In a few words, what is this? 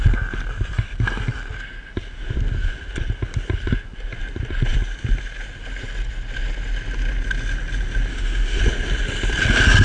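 snowboard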